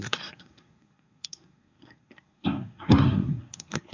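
A few sharp computer mouse clicks while drawing in CAD software, several of them in a quick run near the end. About three seconds in there is a short, louder rush of noise.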